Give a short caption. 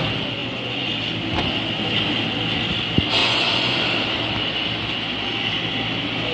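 Chichibu Railway 7000-series electric train standing at the platform with its equipment humming steadily.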